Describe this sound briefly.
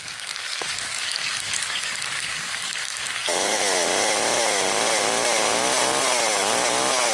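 Food sizzling and crackling in a cast iron pot over hot coals.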